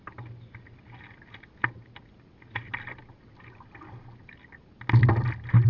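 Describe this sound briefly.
Stand-up paddleboard moving over calm water: paddle strokes splashing and water lapping and slapping against the board, heard close up from the board itself.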